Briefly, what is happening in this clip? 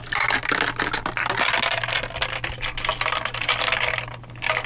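Dice rolling and clicking against the inside of a water-filled glass container as it is tilted back and forth, with the water sloshing.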